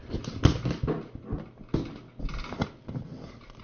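Cardboard being handled and bent close to the microphone: rustling and scraping with irregular knocks.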